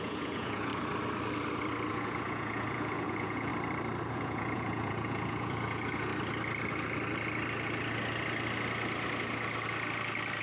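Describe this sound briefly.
Swaraj 744 FE diesel tractor running steadily while it drives a wheat thresher.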